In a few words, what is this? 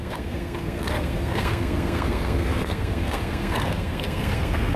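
footsteps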